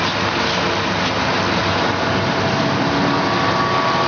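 Corn-snack food extruder running, its electric motor and screw drive giving a steady mechanical noise, with a faint steady whine coming in about two and a half seconds in.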